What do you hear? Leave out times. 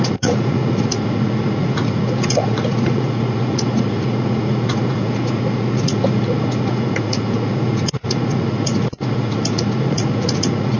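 Computer mouse buttons clicking faintly and irregularly, many short clicks at uneven intervals, as a drawing is outlined with the mouse in MS Paint. A steady low hum runs underneath.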